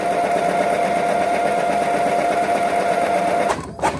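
Brother inkjet printer running its printhead cleaning cycle: a steady motor drone with one held tone. About three and a half seconds in it stops and gives way to a few clicks and knocks from the mechanism.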